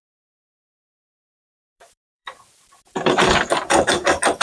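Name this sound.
door lock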